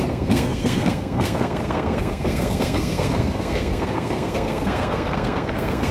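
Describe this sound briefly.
MEMU electric multiple-unit train rushing past on the adjacent track, its wheels clattering steadily over the rail joints. Heard from the doorway of a moving train, with the rush of air and the wheel noise of both trains.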